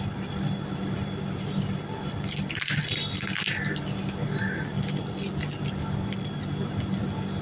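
Flaky fried pastry crust of a meat curry puff crackling as it is pulled and broken open by hand, with a burst of crisp crackles about two and a half to three and a half seconds in and scattered small crackles around it. A faint low hum runs underneath.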